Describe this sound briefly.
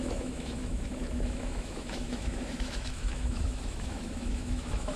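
Santa Cruz Chameleon hardtail mountain bike ridden over a dirt trail: a steady rumble of tyres and wind on the microphone, with frequent rattles and clacks as the bike goes over bumps and roots.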